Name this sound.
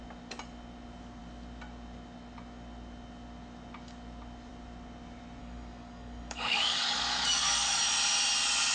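circular saw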